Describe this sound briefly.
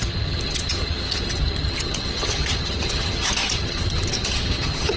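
Folded magazine-paper pieces rustling and crinkling in scattered short crackles as hands handle them and press them into a paper gift bow, with small clicks among them. A faint steady high whine runs underneath.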